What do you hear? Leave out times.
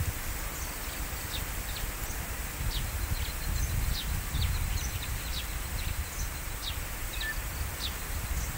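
Wind buffeting the microphone as an uneven low rumble.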